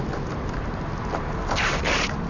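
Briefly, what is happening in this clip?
Road traffic.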